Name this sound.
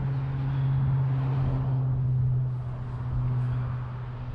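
engine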